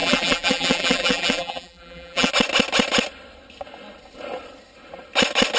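An Ares Amoeba 007 airsoft electric rifle firing three strings of rapid shots, about seven a second, with short pauses between the strings.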